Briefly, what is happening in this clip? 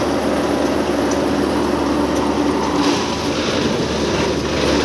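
Plasser track-tamping machine running loudly and steadily, with a constant engine and hydraulic hum as its tamping unit works the ballast under the sleepers.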